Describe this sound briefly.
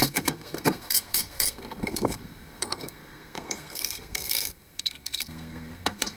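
Vespa scooter gearbox parts being fitted by hand into the aluminium engine crankcase: bunches of metallic clicks, clinks and knocks with some scraping as the gears and shaft are seated.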